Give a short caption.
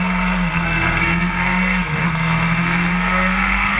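Inline-four sportbike engine at track pace, heard from on the bike with rushing wind.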